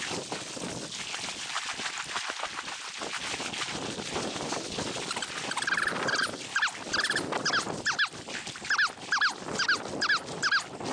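Wind and water noise, then from about halfway a run of short, high-pitched whines or yelps, about two a second, from a retriever dog swimming out on a retrieve.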